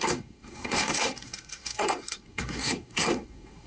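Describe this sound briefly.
Tascam 103 cassette deck being handled: the eject button pressed, the cassette door opening and a cassette worked in and out of the door. The sound is a string of separate plastic clicks and clunks.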